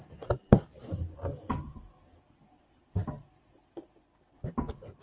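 Soft, scattered scratches and light taps of hand embroidery: a needle and green stranded floss being drawn through cotton fabric stretched in a wooden hoop. A quiet gap falls around the middle, with the taps picking up again near the end.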